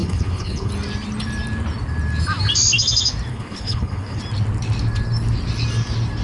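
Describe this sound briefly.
Wild songbirds chirping.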